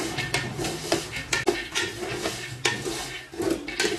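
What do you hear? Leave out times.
A spoon scraping and knocking around a large aluminium pot as groundnuts are stirred through hot garri to dry-fry them, the nuts and grains rasping against the metal.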